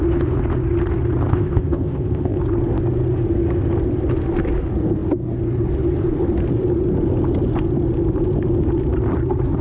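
Mountain bike rolling fast on asphalt, heard through a camera mounted on its frame: a steady tyre hum over a low, constant rumble, with a few small knocks from the road.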